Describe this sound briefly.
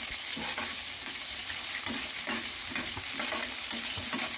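Sliced white onion and garlic sizzling in hot oil in a stainless steel skillet while a metal spoon stirs them, with frequent sharp clinks and scrapes of the spoon against the pan over a steady sizzle.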